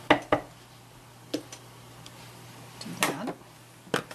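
Wooden-block rubber stamp being tapped on an ink pad and pressed onto card stock: a few short sharp knocks, two close together near the start, one about one and a half seconds in, a small cluster around three seconds and one more near the end.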